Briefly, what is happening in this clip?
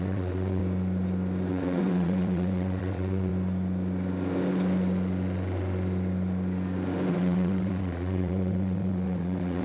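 Saab 340's General Electric CT7 turboprops and propellers droning in the cabin during the climb after takeoff.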